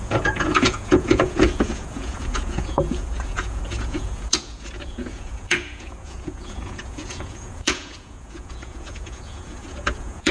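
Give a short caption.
Scattered sharp clicks and knocks of hard plastic as a Dacia Duster's rear tail light housing and its bulb holder are handled and fitted together, some coming in quick clusters, over a low steady background rumble.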